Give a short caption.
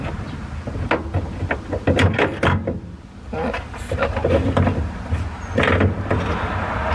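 Irregular sharp metal clicks and clinks as nuts are fitted by hand onto the bolts of a car's trunk latch, over a low steady rumble.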